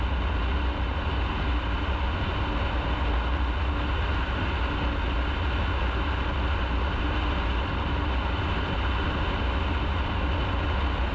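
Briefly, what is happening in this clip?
Motorcycle being ridden at a steady pace, its engine running evenly under a constant rush of riding noise.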